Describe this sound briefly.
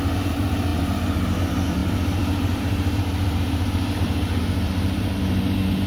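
CAT hydraulic excavator's diesel engine running steadily as it digs soil and loads a dump truck, with a few sharp metal knocks from the bucket and boom.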